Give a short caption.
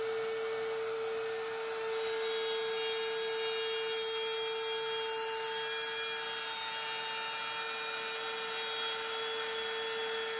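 DeWalt plunge router running at full speed with a steady high whine, its bit cutting a groove in a wooden panel with a rushing noise as it is pushed along.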